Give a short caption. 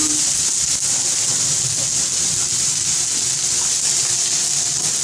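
Tomatoes and peppers sizzling on a hot plancha griddle: a steady frying hiss with small crackles.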